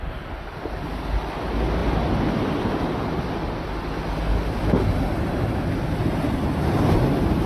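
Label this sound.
sea waves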